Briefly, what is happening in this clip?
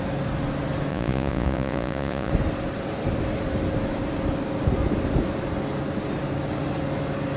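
Steady drone of aircraft on an airfield.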